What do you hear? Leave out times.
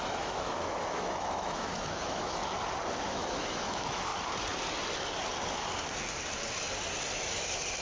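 Large-scale garden model train rolling along its track with the camera riding on board: a steady rattle of wheels on rails.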